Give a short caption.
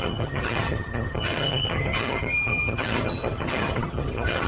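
Chaff cutter chopping green fodder.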